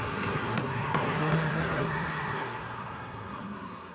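City bus engine running at the stop and then pulling away, the sound fading out over the last couple of seconds. A few sharp clacks come in the first second and a half.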